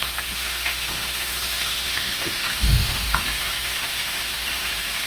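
Egg-dipped, coated fish fillets shallow-frying in hot oil in a pan, sizzling steadily with small crackles and pops. A short low bump about three seconds in.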